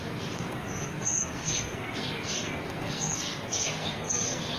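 Small birds chirping repeatedly, faint, short high chirps that each drop in pitch, over a low steady hiss. A single faint click comes about half a second in.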